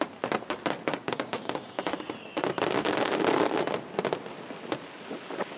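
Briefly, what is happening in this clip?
Fireworks display.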